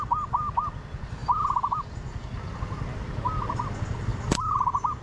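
An animal calling in quick strings of short chirps, about seven a second, coming in several bursts, with one sharp snap about four seconds in.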